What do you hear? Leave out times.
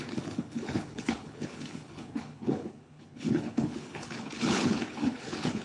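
Large cardboard box being handled and pulled open: cardboard rustling and scraping, with irregular knocks and thumps.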